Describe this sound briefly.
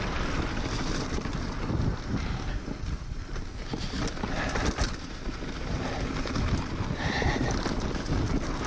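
Mountain bike rolling fast down a dirt singletrack: wind buffeting the microphone and tyres running over dirt, with scattered clicks and clatters from the bike over bumps.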